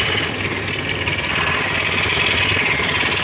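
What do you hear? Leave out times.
Scroll saw's reciprocating blade cutting curves in a thick board, a steady buzzing rasp that drops quieter for a few moments several times as the cut eases off.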